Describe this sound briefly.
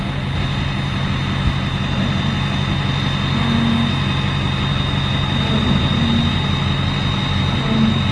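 Rollback tow truck's engine running steadily while the tilted bed unloads a pickup, with a thin constant high whine above it and a few short faint tones in the low mids.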